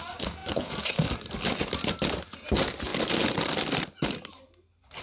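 Rustling and crinkling of packaging being handled, with scattered clicks and one sharp knock about two seconds in; the sound drops out briefly near the end.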